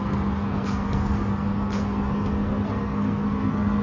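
Steady road traffic noise from a nearby highway, with a constant low hum running under it.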